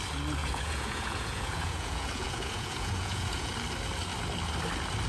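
Steady rush of water running into a swimming pool, with intermittent low rumbles underneath.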